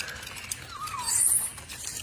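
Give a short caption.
Golden snub-nosed monkeys eating chopped fruit and vegetables: scattered crunching and clicking from their chewing.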